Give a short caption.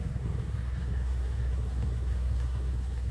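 A 1998 Porsche 911 Carrera's (996) 3.4-litre flat-six idling steadily.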